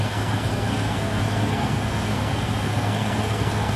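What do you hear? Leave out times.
Caterpillar D6R XL crawler bulldozer's diesel engine running steadily under load while the dozer pushes soil.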